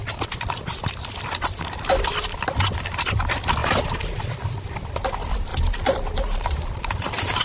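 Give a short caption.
Close-miked ASMR eating: wet chewing and lip-smacking on oily mutton curry and rice, with many sharp, irregular mouth clicks throughout.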